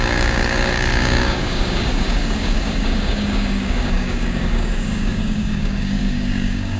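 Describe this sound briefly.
KTM RC's single-cylinder four-stroke engine and exhaust under way, heard from the rider's seat. The engine note climbs and falls with the throttle, stepping down in pitch at several gear changes.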